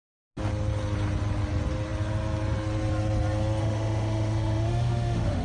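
A chainsaw running at high speed, cutting in abruptly about half a second in; near the end its pitch sags and then picks up again, as it does when the chain bogs down in a cut.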